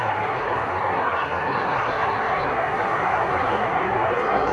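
Steady, distant jet noise from a Bombardier CRJ-900LR's two rear-mounted turbofans as the airliner rolls out along the runway after touchdown. Birds chirp over it, most clearly near the end.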